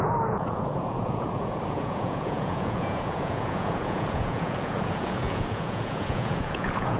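Small waterfall cascade pouring into a pool, a steady rush of falling and churning water heard close at water level.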